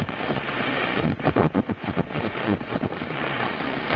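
AM radio hiss and crackle with garbled, chattering splatter bleeding in from adjacent AM stations, what static fans call "monkey chatter". It comes through the radio's limited bandwidth, with no clear words.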